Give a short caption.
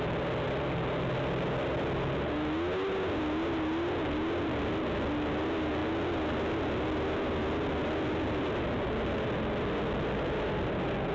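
Engine of a small off-road vehicle running steadily under way on a snowy trail, recorded so loud that it is overloaded.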